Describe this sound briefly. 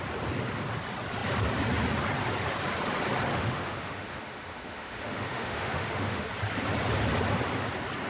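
Ocean surf.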